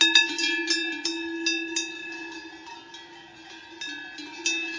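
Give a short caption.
Cowbells on grazing cows clanking and ringing irregularly as the animals move.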